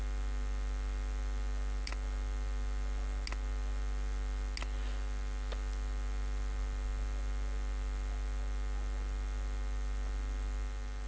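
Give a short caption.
Steady low electrical mains hum from the recording setup.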